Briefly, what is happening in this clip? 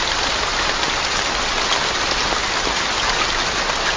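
Steady rain falling into standing water on a lane: an even hiss dotted with many small, sharp drop hits.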